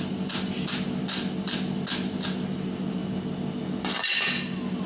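Fried supulu cakes tipped from a wire spider strainer into a bowl, a short crisp clatter a little after four seconds in. Before it, light regular ticks, about two or three a second, while the strainer is held over the hot oil.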